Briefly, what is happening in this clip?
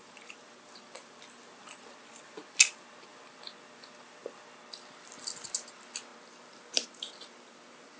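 Close-miked eating: a person chewing and biting mouthfuls of fast food, with irregular sharp wet clicks and smacks between quieter chewing.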